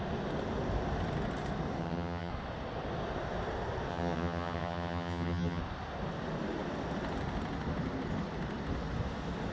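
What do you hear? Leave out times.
Wind rushing over an onboard camera microphone as the slingshot ride capsule swings high in the air, coming in uneven gusts with several stronger swells.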